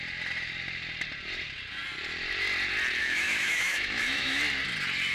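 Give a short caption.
KTM 250 four-stroke motocross bike engine heard on board while riding hard on a dirt track, revs rising and falling through the corners.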